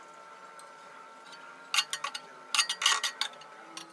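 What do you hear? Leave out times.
Metal tongs clinking against a nonstick frying pan while shrimp are picked out and served.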